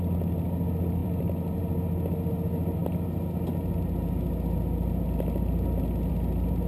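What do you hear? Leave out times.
Diesel limited express train running, heard inside the passenger car: a steady engine drone under a haze of running noise.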